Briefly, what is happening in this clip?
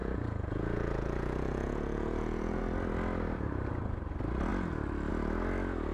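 Off-road motorcycle engine running under load.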